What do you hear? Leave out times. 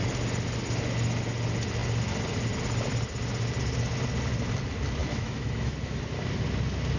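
Turbocharged Mooney's piston engine and propeller running at low power, a steady drone heard from inside the cockpit during the landing rollout.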